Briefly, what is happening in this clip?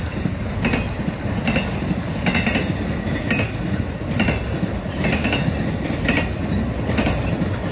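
Double-stack intermodal well cars of a freight train rolling past close by: a steady rumble with an even run of clickety-clack as the wheels cross rail joints.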